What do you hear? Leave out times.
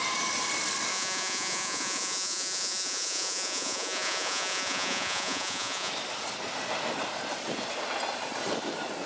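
Double-stack intermodal freight train rolling past at speed: steady rumble and clatter of steel wheels on rail from the articulated container well cars.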